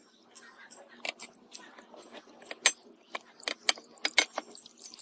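Irregular light clicks and taps from a rusty steel meat cleaver and a steel pouring can being handled over a clay bowl. The loudest come about three and four seconds in.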